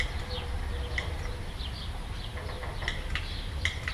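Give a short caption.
Small birds chirping in short, repeated calls over a steady low background rumble, with a few sharp clicks in between.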